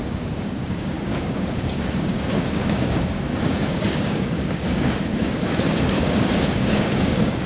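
Storm sound: a steady rushing, wind-like noise with a deep low rumble and a few brief crackles, easing off slightly near the end.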